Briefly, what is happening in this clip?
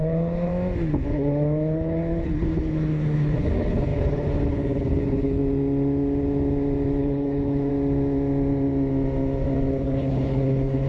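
BMW S1000RR inline-four sportbike engine under way with wind rushing past: the engine holds steady revs.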